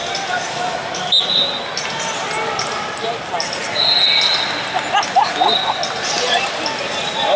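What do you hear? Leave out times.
Ambience of a busy wrestling arena: scattered distant shouting voices from coaches and spectators, short high squeaks from shoes on the mats again and again, and frequent sharp knocks.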